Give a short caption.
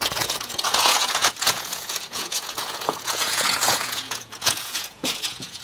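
Aluminium foil crinkling on and off as hands fold and press a sheet of it around a potato.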